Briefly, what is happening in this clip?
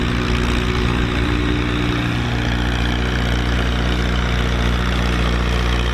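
Fiat 615 DT tractor's diesel engine running steadily under load while pulling a three-furrow plough through the soil.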